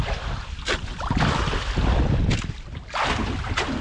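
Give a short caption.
Wind rumbling on the microphone over water sloshing against a small boat's hull, broken by several short bursts of splashing and handling noise.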